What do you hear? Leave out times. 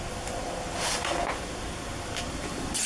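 Cardboard firework tubes and boxes being handled: scattered light taps and clicks.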